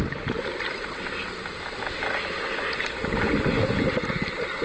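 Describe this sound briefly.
Muffled water sloshing and gurgling around a camera held just under the surface.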